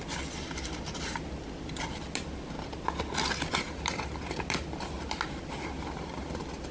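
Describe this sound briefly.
Thin printed paper wrapper crinkling and rustling as it is unfolded by hand, with scattered light clicks and taps.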